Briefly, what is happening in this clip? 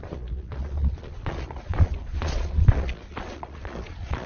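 Hurried footsteps on a concrete floor, with irregular low thumps.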